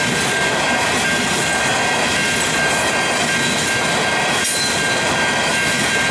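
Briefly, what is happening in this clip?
Coal hopper wagons rolling past a level crossing: a steady rumble and clatter of steel wheels on rail, with a steady high ringing tone throughout.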